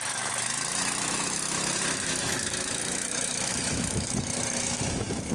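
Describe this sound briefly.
Mini Baja off-road buggy's small engine running under throttle as it drives off across gravel.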